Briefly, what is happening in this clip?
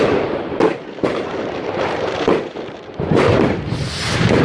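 Fireworks going off.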